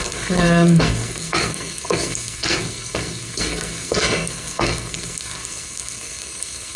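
Wooden spoon stirring and scraping fried Chinese yam pieces in a wok, knocking against the pan several times, over light sizzling of hot oil and sugar sauce. The knocks thin out over the last two seconds.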